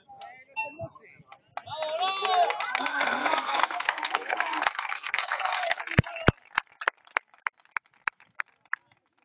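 Several people's voices overlapping, then a quick, even run of sharp taps, about three a second, that fade away over a couple of seconds.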